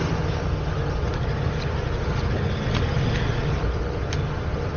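Steady low rumble of a motor vehicle's engine, slowly fading, with a few faint short clicks.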